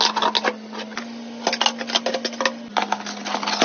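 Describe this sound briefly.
Handling of a cardboard shoebox: scrapes and clicks of the cardboard.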